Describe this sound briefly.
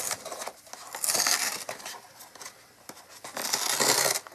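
Cardboard tablet box being worked open by hand: small clicks and scratches.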